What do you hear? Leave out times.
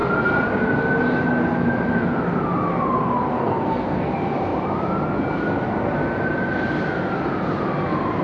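Emergency-vehicle siren wailing.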